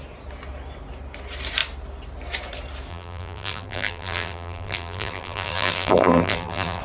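Red-handled wire cutters snipping through the wire stem of a silk hydrangea: one sharp snip about six seconds in, after light clicks and rustling as the stem is handled.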